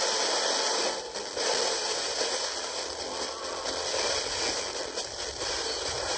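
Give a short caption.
FM radio receiver hissing with static on a weak signal during a band scan: a steady rush of noise with a few short crackles.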